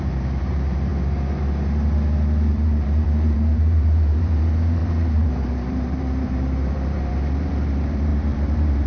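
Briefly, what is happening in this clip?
Bus diesel engine heard from inside the passenger cabin.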